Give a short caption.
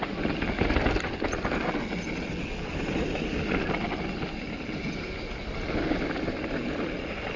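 Mountain bike riding down a dirt trail: a steady rush of tyre noise and wind, with irregular rattles and knocks from the bike over rough ground.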